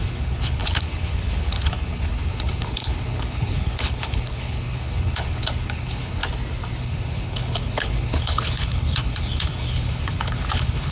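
Light, irregular clicks and taps of hand tools and engine parts being handled, over a steady low rumble.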